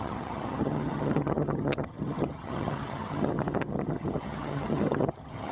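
Wind buffeting the microphone on the open deck of a moving tour boat, coming in irregular gusts from about half a second in, with a couple of sharp clicks near the middle.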